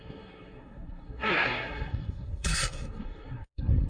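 A person's long, heavy sigh about one and a half seconds in, over steady wind rumble on the microphone. A short sharp hiss follows about a second later, and the sound drops out suddenly just before the end.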